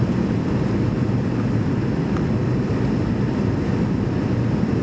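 Cabin noise of an McDonnell Douglas MD-80 climbing out after takeoff: the steady low rumble of its rear-mounted Pratt & Whitney JT8D turbofans and the rush of air past the fuselage.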